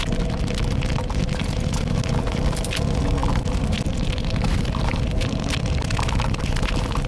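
Close-miked chewing and mouth sounds of someone eating mouthfuls of biryani rice and egg curry by hand: a continuous run of irregular smacking clicks and squelches.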